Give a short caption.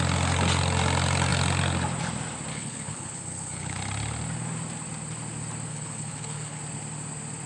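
1958 Farmall 350's four-cylinder gasoline engine running steadily under way.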